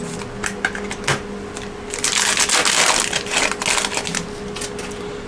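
Trading cards being handled and slid against one another and against clear plastic: a few light clicks, then a spell of rustling and crackling around the middle.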